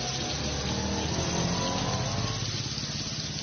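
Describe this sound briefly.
Fish frying in hot oil, a steady sizzling hiss.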